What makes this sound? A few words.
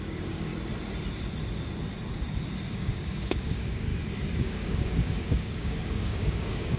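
traffic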